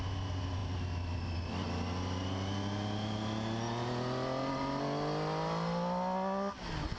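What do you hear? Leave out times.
Triumph Daytona 675's three-cylinder engine under hard acceleration on track, its pitch climbing.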